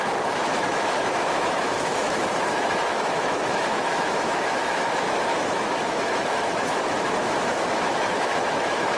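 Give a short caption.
A passenger train running along the track, heard from an open carriage window: a steady loud rumble of wheels on rail mixed with rushing air. A faint, steady high tone runs through it.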